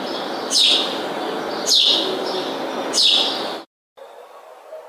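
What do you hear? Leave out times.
Onions sizzling steadily as they fry in oil.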